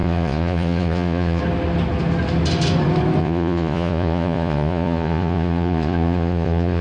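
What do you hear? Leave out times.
Interior drone of a NABI 31 LFW transit bus under way.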